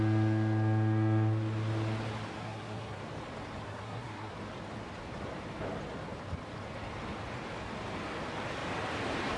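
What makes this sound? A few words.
foghorn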